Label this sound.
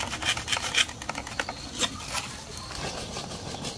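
scraping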